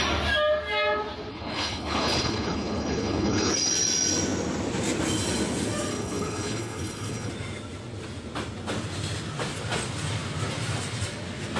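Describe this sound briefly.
Diesel-hauled passenger train passing at close range on a street-running track.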